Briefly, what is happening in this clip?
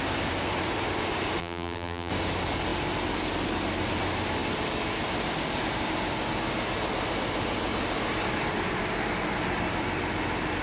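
Large marine diesel main engine running in a ship's engine room: a loud, steady mechanical din with a strong low hum.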